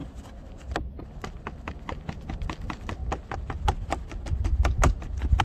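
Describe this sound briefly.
The plastic sawdust canister of a Craftsman 20V cordless palm sander being tapped and shaken to knock the sanding dust out.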